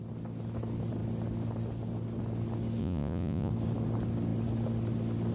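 Boat motor running steadily under way, a low even hum with the rush of water and wind behind it.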